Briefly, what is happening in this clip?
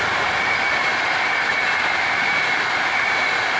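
ÖBB Railjet passenger train passing at speed.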